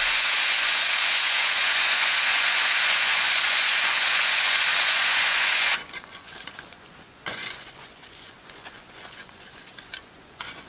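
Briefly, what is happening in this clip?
Food sizzling in hot oil in a small cast-iron skillet over a wood-burning camp stove.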